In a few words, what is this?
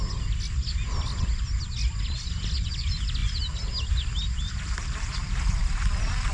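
birds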